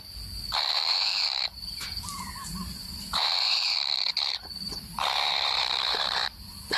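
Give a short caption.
Kingfisher chick making harsh, rasping calls while it waits for its parent.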